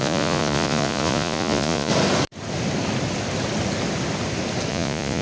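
Rushing river rapids: a steady wash of whitewater over rocks. The sound cuts out abruptly about two and a half seconds in and comes back a little quieter.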